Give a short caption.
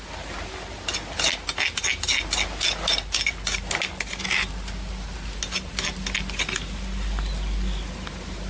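Food-preparation handling sounds: many quick clicks and light knocks of utensils against bowls over a low rumble.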